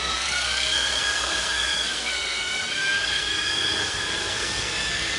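Sportfishing boat's engines running while trolling: a steady whine that drifts slowly up and down in pitch over a low rumble and the hiss of the wake.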